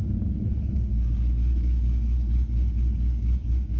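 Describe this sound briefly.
Pontiac GTO's 6.0 L LS2 V8 revved.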